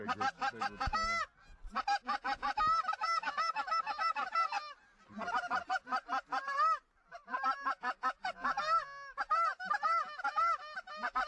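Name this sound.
goose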